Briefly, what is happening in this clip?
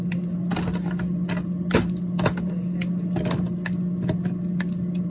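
Hard pieces of homemade nut chocolate bark clicking and clacking against each other and against a plastic tray as they are handled and sorted, many irregular sharp clicks. A steady low hum runs underneath.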